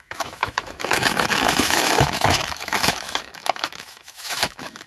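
A cardboard-backed clear plastic blister pack being torn open by hand: the card rips and the plastic crackles and crinkles in a dense run of sharp snaps, loudest between about one and three seconds in, thinning out near the end.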